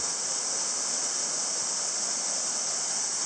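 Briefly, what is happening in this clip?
Small waterfall splashing into a rocky pool, with creek water running over the rocks: a steady rushing sound, brightest in its high hiss.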